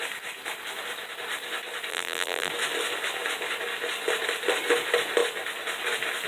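Shaving brush working soap lather over a bearded face, a steady, quiet scratchy swishing with a few louder strokes about four and a half seconds in.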